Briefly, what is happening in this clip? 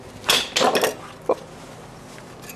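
Clicks, knocks and short scrapes from handling a wooden-backed hand comb with steel tines against a wooden bench while flax fibres are combed.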